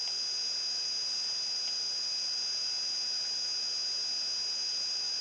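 Steady background hiss with a thin, constant high-pitched electrical whine: the noise floor of a desk recording setup, with no other sound.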